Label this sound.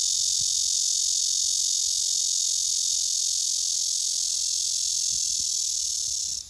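cicada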